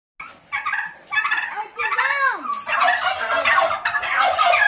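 Domestic turkeys gobbling, with loud, rapid gobbles that overlap one another. They start about half a second in, after a brief moment of silence.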